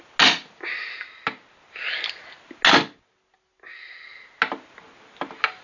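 Two hard knocks of a walkie-talkie aerial striking the centre of a GENT 1102 fire alarm call point's plain glass, about two and a half seconds apart, then a few lighter taps near the end; the glass does not crack.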